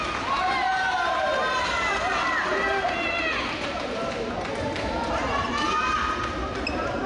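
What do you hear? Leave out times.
Badminton doubles rally in a large sports hall: many short, high squeaks of court shoes on the floor, rising and falling, with light racket strikes on the shuttlecock and voices echoing in the hall.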